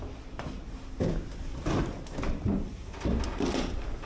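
Parcels being searched through and shifted on a shelf: scattered knocks and rustles of boxes and packaging, with one louder knock near the end.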